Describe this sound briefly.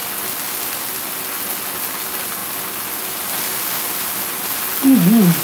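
Tomato wedges and chopped garlic sizzling in oil in a nonstick frying pan: a steady crackling hiss.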